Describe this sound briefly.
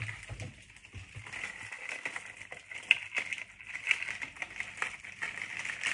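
Dried flower stems and foliage rustling and crackling as they are handled and worked into a bouquet.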